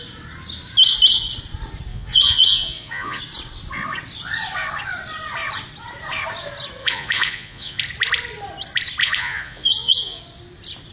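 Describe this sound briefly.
Caged quails calling.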